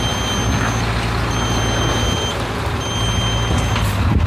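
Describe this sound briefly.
Caterpillar M316F wheeled excavator's diesel engine running.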